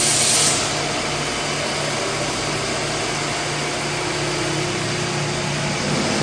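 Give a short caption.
Mazak VARIAXIS 500-5X five-axis vertical machining center powered up: a steady machine hum with a few fixed low tones.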